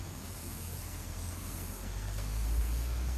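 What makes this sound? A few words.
insects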